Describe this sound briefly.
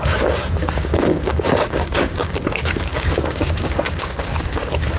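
Close-up eating of roast chicken wings: bites, chewing and meat being torn from the bone.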